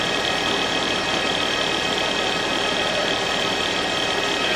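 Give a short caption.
Helicopter engine noise heard on board the camera aircraft: a steady hiss with several constant high whining tones, unchanging throughout.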